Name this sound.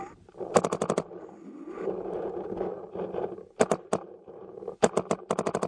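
paintball marker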